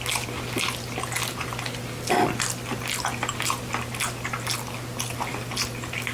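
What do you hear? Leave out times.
Close-up mouth sounds of a person chewing spaghetti with the mouth closed: a run of short, wet clicks and smacks.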